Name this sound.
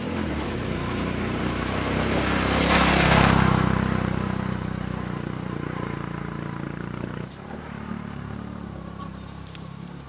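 vehicle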